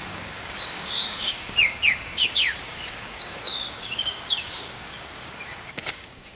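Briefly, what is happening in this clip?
Small songbirds calling in a run of quick high chirps and falling whistles over a steady outdoor hiss.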